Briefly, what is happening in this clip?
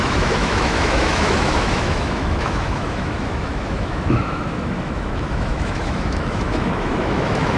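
Waves washing and sloshing against the boulders of a rock breakwall, with wind buffeting the microphone as a low rumble.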